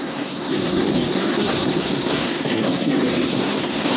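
Steady rushing noise of a sled gliding over snow behind a trotting pony, with wind buffeting the microphone.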